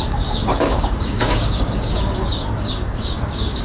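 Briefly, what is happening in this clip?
Serama chickens clucking now and then off to the side.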